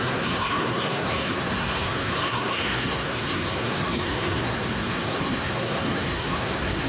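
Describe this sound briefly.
Outdoor fishpond ambience: a steady high-pitched insect drone.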